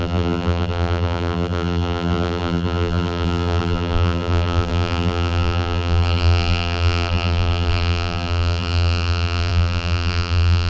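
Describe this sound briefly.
Washington Metro 7000-series train moving through the underground station: a steady loud rumble of the cars on the rails.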